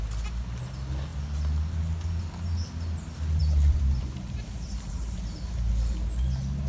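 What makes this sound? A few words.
goat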